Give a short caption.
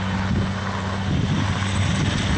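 1992 Mazda MX-5 Miata's 1.6-litre DOHC four-cylinder engine idling steadily, a low even hum under a noisy rustle.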